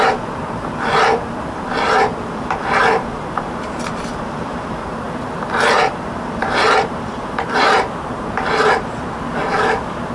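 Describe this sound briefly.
Kitchen knife slicing grilled portobello mushroom caps against a wooden cutting board.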